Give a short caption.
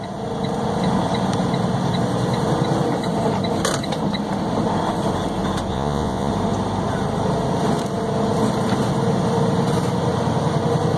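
Semi-truck running down the road, heard from inside the cab: a steady mix of engine and road noise.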